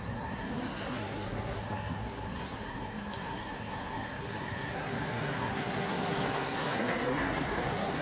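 Road traffic: a motor vehicle engine running steadily close by, getting gradually louder in the second half.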